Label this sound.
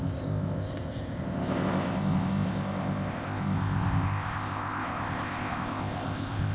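car exhaust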